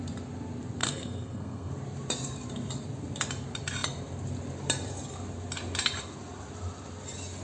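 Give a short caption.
Paneer cubes, peas and masala sizzling in a non-stick frying pan.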